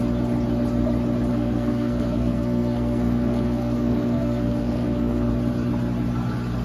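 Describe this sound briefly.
Steady hum of a saltwater aquarium's pump, with water circulating through the tank.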